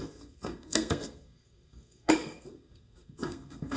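Tin snips cutting the edge of a thin ABS plastic shell: a handful of sharp, irregular snips spaced about a second apart.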